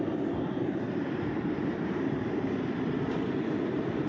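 Propane jet burner running at full flame under a crawfish boil pot: a steady, loud rushing noise.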